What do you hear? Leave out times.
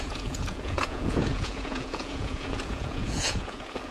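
Wind buffeting the microphone of a GoPro action camera during a mountain bike ride, over tyre noise on a dirt and rock trail, with sharp clicks and knocks from the bike bouncing over rough ground.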